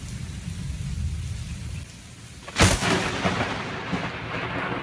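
Thunder rumbling during a lightning storm. About three seconds in comes a sudden, loud, sharp thunderclap, followed by a heavier rumble.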